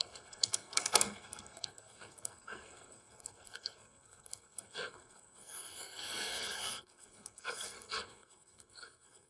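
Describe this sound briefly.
Computer keyboard typing.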